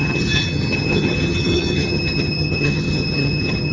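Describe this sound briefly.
Freight cars of a mixed manifest train rolling past close by, with a steady rumble of wheels on rail. Wheel flanges squeal against the rail on and off.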